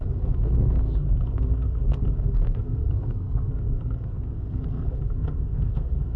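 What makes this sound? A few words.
car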